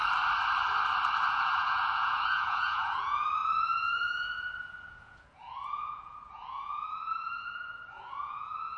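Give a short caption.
Ambulance siren sounding a slow wail.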